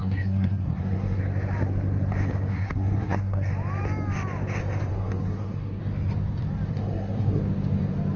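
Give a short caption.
Small farm tractor's engine running at a steady pace as it tows a hay wagon, a constant low drone throughout.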